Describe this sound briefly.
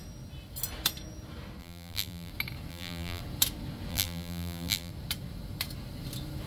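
Hammer blows on hot iron blacksmith tongs on an anvil.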